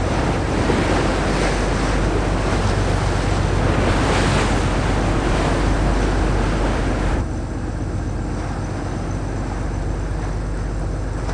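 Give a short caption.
Sea water rushing and splashing along a small tuna line-fishing boat's hull, with wind on the microphone and a steady low engine hum underneath.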